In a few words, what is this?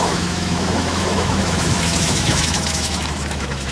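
truck engine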